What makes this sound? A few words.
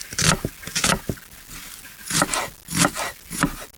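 footsteps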